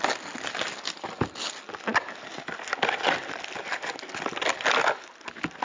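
Foil-wrapped Panini Prizm football card packs crinkling and rustling as they are lifted out of their cardboard hobby box and stacked, with a few sharp knocks among the rustling.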